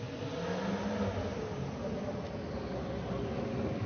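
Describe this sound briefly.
Sports car engines running and revving in street traffic.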